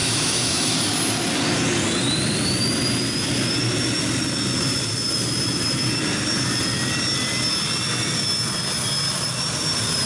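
Modified-class pulling tractor under full power during a pull, a dense, steady engine noise with a high whine that rises about one and a half seconds in, holds, and drops away at the end.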